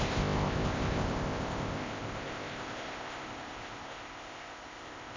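Sea surf washing against a rocky shore, an even rush that fades steadily.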